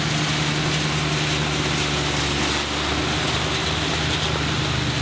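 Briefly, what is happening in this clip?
John Deere 1025R compact tractor's three-cylinder diesel running steadily as it tows a Sweep-All sweeper, whose rotating brush sweeps grit and gravel off pavement.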